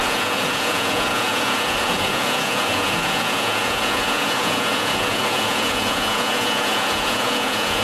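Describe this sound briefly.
Electric mixer grinder running at speed, its steel jar blending strawberries with milk and water into juice.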